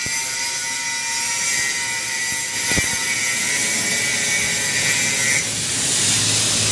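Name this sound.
angle grinder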